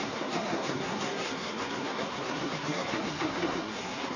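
A rag soaked in paint thinner rubbed briskly back and forth over an elk antler in quick repeated strokes, thinning and blending a fresh coat of antler colour.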